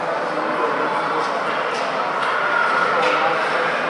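Indistinct overlapping voices and calls of children and adults filling an indoor ice rink, with a few light clacks from hockey sticks and skates on the ice.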